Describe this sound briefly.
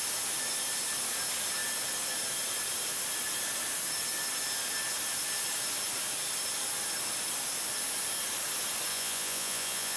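UV coating and curing line for flooring panels running: a steady, loud, even machine noise with faint high whines that come and go.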